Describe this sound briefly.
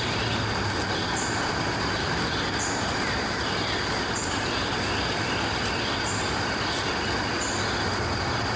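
Outdoor ambience: a steady low rumble under a wash of background noise.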